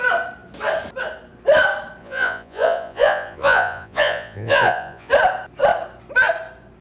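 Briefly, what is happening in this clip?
A woman hiccuping loudly and repeatedly.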